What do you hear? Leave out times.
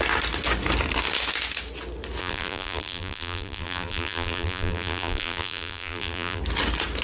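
Floam slime crackling and crunching as hands squeeze, stretch and press a large mass of white slime packed with small foam beads.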